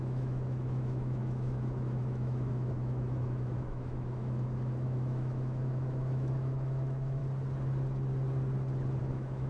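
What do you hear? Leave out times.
Mazda Miata's four-cylinder engine running steadily at an even cruising speed, with road and wind noise in the open cockpit.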